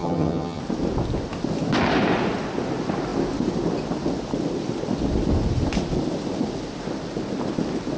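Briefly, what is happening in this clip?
Distant fireworks, many bursts merging into a continuous low crackling rumble like rolling thunder.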